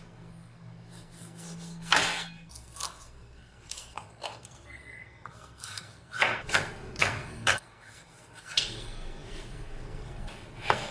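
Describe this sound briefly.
Kitchen knife chopping vegetables on a wooden cutting board: sharp chops in quick runs of several strokes, with pauses between.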